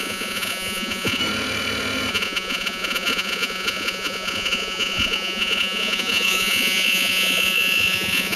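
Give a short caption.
Radio-controlled model Hitachi excavator's motors whining steadily while it digs and swings its bucket, the pitch gliding up and down at times as the machine works.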